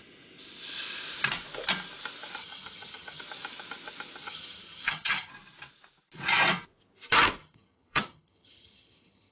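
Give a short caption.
Kitchen preparation sounds.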